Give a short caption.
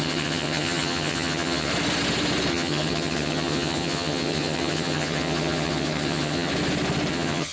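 Toro 521 snowblower engine running a homemade air compressor, pumping up the air tank.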